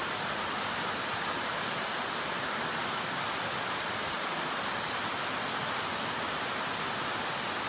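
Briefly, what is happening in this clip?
Steady rushing of a small rocky creek cascading over boulders.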